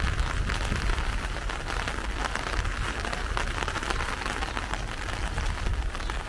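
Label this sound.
rain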